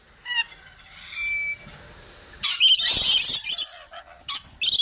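Rainbow lorikeets squawking: a short call and a few thin whistled notes, then a loud burst of harsh screeching about halfway through, and two short screeches near the end.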